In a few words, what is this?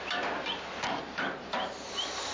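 knocks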